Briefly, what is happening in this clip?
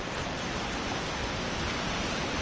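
Loud, steady rush of whitewater rapids heard close up from a kayak running through them, with wind buffeting the microphone.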